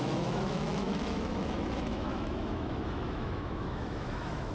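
Jet engine noise of a B-1 bomber just after a high-speed low pass: a loud, steady rumble whose pitch slowly falls as the bomber flies away, easing slightly toward the end.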